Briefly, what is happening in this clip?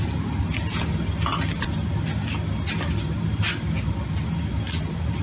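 Steady low hum with several short scuffs and clicks scattered through it: footsteps in flip-flops on a concrete floor and a bicycle seat post being handled.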